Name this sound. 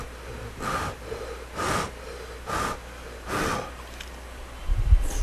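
breathing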